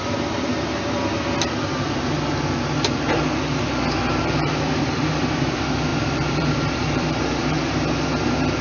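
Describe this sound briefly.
John Deere 8210 tractor's six-cylinder diesel engine running steadily under load, heard from inside the cab while packing a corn silage pile.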